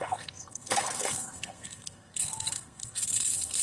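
Handling noises while a bass is unhooked from a lipless crankbait: scattered clicks and a sharp knock about a second in, then two bursts of hissing noise near the end.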